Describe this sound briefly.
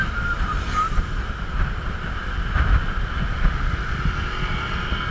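Scooter riding along a road: the engine runs steadily under wind buffeting the camera's microphone.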